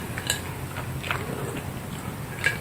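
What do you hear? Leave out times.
Toy poodle eating dog food from a bowl.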